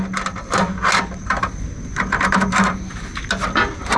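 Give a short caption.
Nomad portable charcoal grill being unlatched and its metal lid opened.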